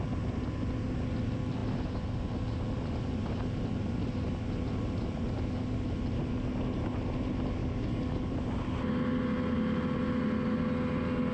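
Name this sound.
boat motor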